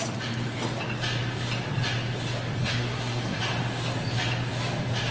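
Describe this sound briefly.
Overhead line shafting of a belt-driven machine shop running.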